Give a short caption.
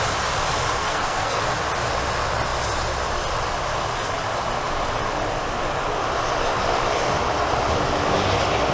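Lockheed C-130H Hercules's four Allison T56 turboprop engines and propellers running as the aircraft moves along the runway.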